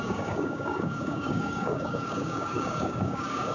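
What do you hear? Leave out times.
Road and engine noise from a vehicle driving along a highway.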